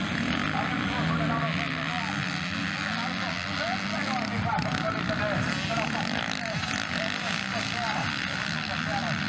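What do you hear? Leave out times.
Several 250cc motocross bikes racing on a dirt track, their engines revving up and down as they accelerate past.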